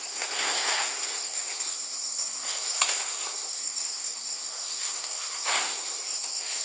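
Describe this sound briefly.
Steady high-pitched chorus of insects, with irregular rustles and crackles of palm leaves being handled and laid as roof thatch.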